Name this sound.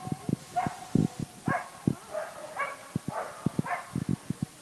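dog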